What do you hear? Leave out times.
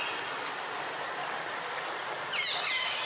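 Steady high hum of forest insects.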